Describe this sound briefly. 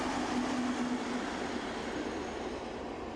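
A Class 43 HST diesel test train, the yellow New Measurement Train, passing at speed.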